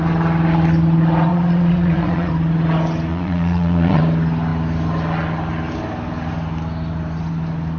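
Steady mechanical drone with an unchanging low pitch, growing slightly fainter over the seconds.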